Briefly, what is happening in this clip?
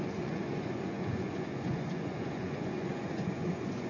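Steady low rumble inside a Boeing 747's passenger cabin as the jet taxis on the ground, engine and rolling noise heard through the fuselage, easing slightly in level as it goes.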